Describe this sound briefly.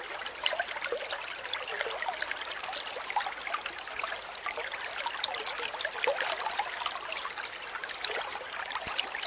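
Running water trickling steadily, full of small splashes and burbles, with no change throughout.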